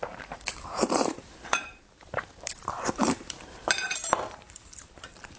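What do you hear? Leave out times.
Close-miked chewing and biting of sticky rice dumplings (zongzi), with scattered sharp clicks of chopsticks against a ceramic bowl.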